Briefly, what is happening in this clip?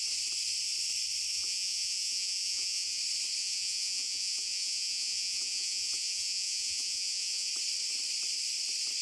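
Dense, steady chorus of cicadas, a continuous high-pitched buzz.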